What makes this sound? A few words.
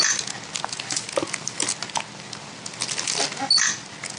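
plastic sheeting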